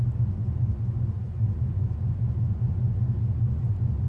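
Dodge Ram pickup's engine idling, heard from inside the cab as a steady low rumble.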